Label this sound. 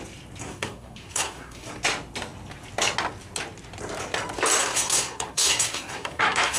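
math balance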